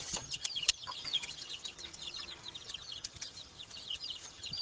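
Chickens peeping and clucking: many short, high, falling chirps several times a second, with the odd lower cluck. A single sharp click sounds just under a second in.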